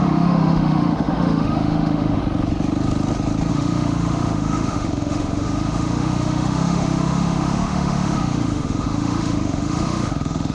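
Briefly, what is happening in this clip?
Dirt bike engine running while riding a trail, heard close up from the rider's position, its note rising and falling as the throttle is worked.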